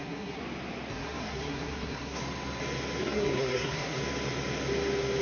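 Longer Ray5 10W laser engraver running: a steady fan hum with short, pitched motor whines as the head moves, three times (near the start, about halfway, and near the end).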